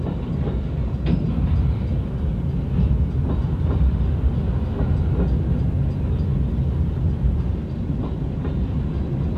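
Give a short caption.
Freight train cars rolling steadily past a grade crossing: a continuous low rumble of steel wheels on rail with a few sharp clanks scattered through it. Heard from inside a car.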